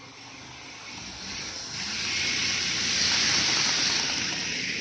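N-gauge model of a JR 313 series electric train running past, its motor and wheels on the track making a rushing noise that grows louder, peaks about three to four seconds in as it passes closest, then begins to fade.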